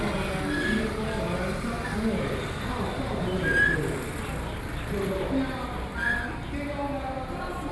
Yǒngfú St, Sanzhong District, New Taipei City - Traditional temple festivals
Sanzhong District, New Taipei City, Taiwan, 4 November 2012